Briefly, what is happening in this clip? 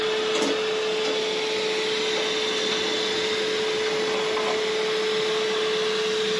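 Air-fed paint spray gun hissing steadily over the even hum of its air supply while spraying paint.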